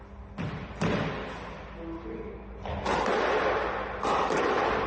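Squash rally: a squash ball being struck by rackets and slapping off the court walls, five sharp hits, each echoing in the court, the loudest three in the second half.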